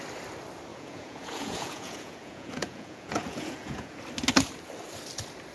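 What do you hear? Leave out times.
Footsteps through dry leaves and brush.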